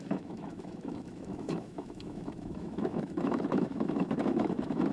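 Irregular footsteps and light knocks from people walking while carrying a large model aircraft by hand, growing louder in the second half.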